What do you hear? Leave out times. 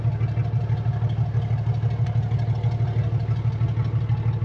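A river ferry's diesel engine running steadily, a low drone with a fast, even throb.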